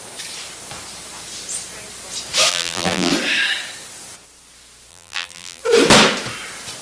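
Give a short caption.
Bodies hitting the dojo mat as aikido partners are thrown and take breakfalls.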